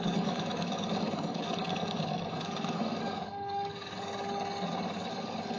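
Wood lathe running with a hand-held turning tool cutting into a large spinning wooden disc: a steady machine hum under the scraping noise of the cut. The noise eases a little about halfway through, leaving the steady hum more prominent.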